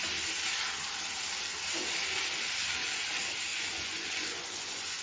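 Steady sizzle of chopped cluster beans and soaked chana dal frying in hot oil in a kadhai as they are sautéed.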